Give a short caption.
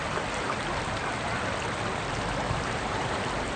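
Shallow rocky stream rippling over stones in a riffle: a steady, even sound of flowing water.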